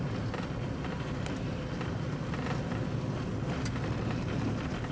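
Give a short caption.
Electric car driving on a paved road: steady low tyre and road noise that gradually grows louder, with a few light ticks from the road surface.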